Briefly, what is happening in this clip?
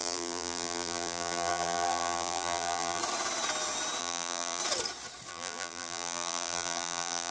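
Electric drill at low speed boring an 11/32 bit into the head of a seized, high-tensile T50 Torx bell-housing bolt on a 4L60E transmission, the bit squealing against the hard steel with a wavering pitch.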